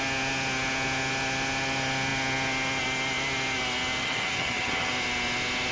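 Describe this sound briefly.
Pocket bike's small air-cooled engine held at high revs while its flat rear tyre spins against the asphalt in a burnout, grinding the rubber off the rim. The engine note stays steady.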